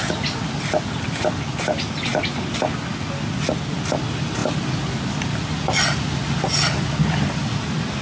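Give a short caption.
Cleaver chopping bitter gourd on a round wooden chopping board, each stroke a sharp knock of the blade on the wood.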